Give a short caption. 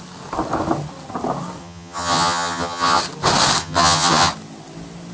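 An infant rocker being unboxed: plastic-wrapped parts rustling and crinkling as they are pulled from a cardboard box, with scattered sharp clicks and knocks of cardboard and parts being handled.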